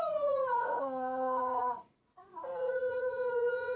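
West Highland white terrier howling ("singing"): two long howls, the first sliding down in pitch and ending about two seconds in, the second starting after a short break and held on one steady note.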